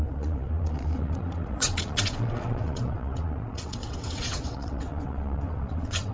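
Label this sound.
cat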